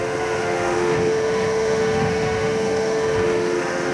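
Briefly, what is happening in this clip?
Yamaha 150 hp V6 two-stroke outboard (OX66 Saltwater Series) running steadily at high speed, about 5,200 rpm.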